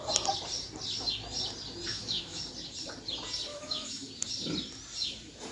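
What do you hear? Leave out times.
Small birds chirping rapidly and continuously, with low farmyard animal calls underneath.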